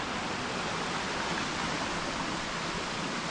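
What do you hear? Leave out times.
Rushing water of a small waterfall or rocky stream: a steady hiss that grows gradually louder, with a couple of brief low bumps in the later part.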